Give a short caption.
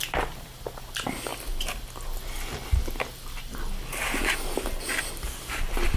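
Close-up crunching bites and chewing of crispy fried food.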